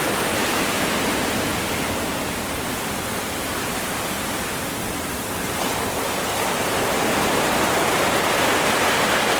Brooklyn, NY, USA - Under the Boardwalk, Coney Island Beach.
Under the Boardwalk, Coney Island Beach.
Zoom H4n
8 November 2016